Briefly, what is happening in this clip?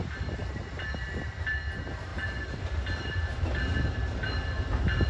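Amtrak Northeast Regional train hauled by an ACS-64 electric locomotive rolling slowly past. It makes a steady low rumble with scattered wheel clicks and high, thin squealing tones.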